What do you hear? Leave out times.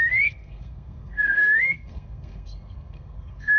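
Whistling.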